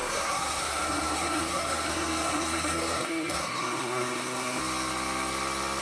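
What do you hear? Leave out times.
Honda MB50's small single-cylinder two-stroke engine heard from the saddle. It runs steadily.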